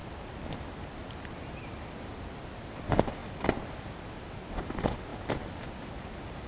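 Wild junglefowl cocks fighting: several short, sudden flurries of wing-beating and scuffling in dry leaves, starting about two and a half seconds in, over a steady hiss.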